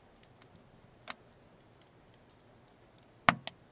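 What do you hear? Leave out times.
Wood fire crackling in a wood stove's firebox, scattered sharp pops from the burning logs.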